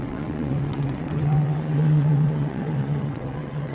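A car engine running steadily, growing louder for a second or so in the middle.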